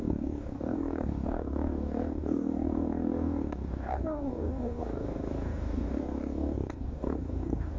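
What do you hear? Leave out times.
Suzuki DR-Z400S's carbureted single-cylinder four-stroke engine, breathing through a slip-on exhaust, running under throttle on a dirt trail. The revs swing up and down as the rider works the throttle.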